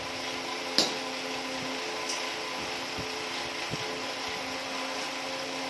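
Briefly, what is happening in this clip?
An electric pedestal fan running steadily, its motor humming under a constant whoosh of air. A few light knocks from the cardboard parcel being opened by hand.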